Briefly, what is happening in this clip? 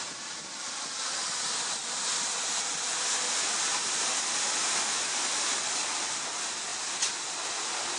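Paddle wheels of the 1908 paddle steamer Schiller churning the water as the boat comes alongside the pier, a steady rushing splash that swells and eases.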